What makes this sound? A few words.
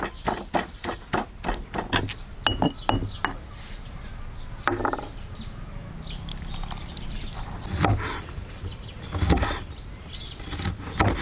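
mortar and pestle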